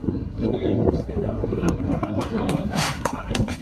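People talking close to the microphone, words not clear, with a run of sharp clicks or taps in the second half.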